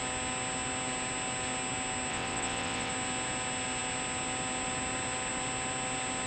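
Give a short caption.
Bixler 3 RC plane's electric motor and pusher propeller running at a constant pitch, picked up by the camera on board: a steady whine over rushing air.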